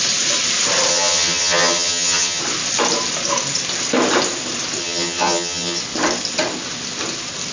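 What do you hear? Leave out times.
Minced garlic sizzling in hot oil in a non-stick wok, stirred with a wooden spatula that knocks and scrapes against the pan now and then.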